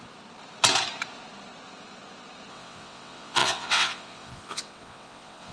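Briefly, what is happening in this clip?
Metal clinks and knocks as a 12 V starter motor's housing and a hand tool are handled and turned over on a workbench: about ten sharp strikes at irregular intervals over a steady background hum.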